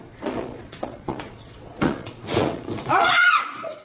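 A few sharp knocks from a foosball game, then a woman's loud, high squeal falling in pitch about three seconds in.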